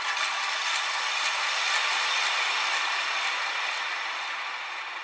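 Chime ringtone: a dense, high shimmer of many small chime strikes ringing together. It fades out over the last two seconds.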